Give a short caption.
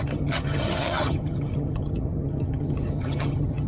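Plastic fork scraping and picking food out of a takeout container.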